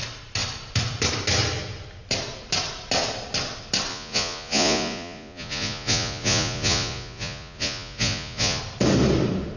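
Sheets of paper played as percussion, giving sharp cracks at uneven spacing, about two or three a second, each ringing briefly in the hall; a louder, fuller crack comes about nine seconds in.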